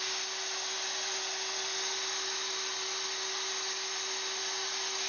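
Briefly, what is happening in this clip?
Belt sander clamped in a vise running steadily, a hum with a high whine above it, while the edge of a plastic wingtip adaptor is pressed against the moving sanding belt.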